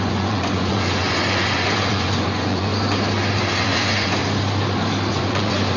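Automatic ice-pop pouch packing machine running: a steady low motor hum under broad mechanical noise, with a hiss that swells and fades every couple of seconds.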